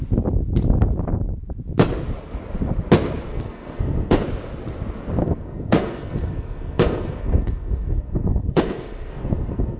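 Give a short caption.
Lesli Thunderblock 16 firework battery (20 mm, 16 shots) firing its shots in sequence.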